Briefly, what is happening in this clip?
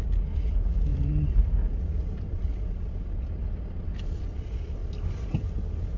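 Steady low rumble of a Hyundai Starex camper van's engine and tyres, heard from inside the cab as it drives slowly along a road.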